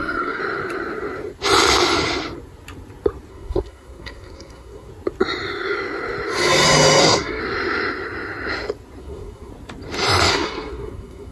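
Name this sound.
breathing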